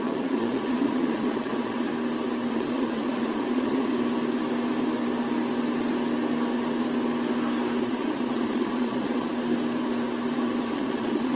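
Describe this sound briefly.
A steady mechanical hum runs throughout.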